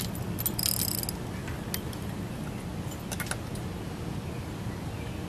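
Fishing tackle being handled: light metallic clicks and a short clinking clatter about half a second in, as rods, reel and a metal-bladed spinnerbait knock together, then a few more scattered ticks. A steady low hum runs underneath.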